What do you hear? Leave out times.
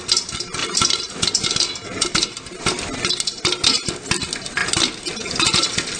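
Popcorn kernels in hot oil in a covered pot with a glass lid.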